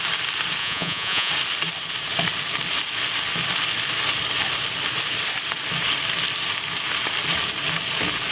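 Tuna, sweet corn, onion and peppers sizzling steadily in oil in a nonstick wok while a wooden spatula stirs and scrapes through them.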